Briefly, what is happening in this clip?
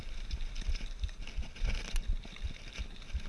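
Cannondale Trail 7 hardtail mountain bike ridden over a rough dirt and gravel trail: the bike rattles and knocks over the bumps, with tyre noise on the ground and wind buffeting the microphone throughout.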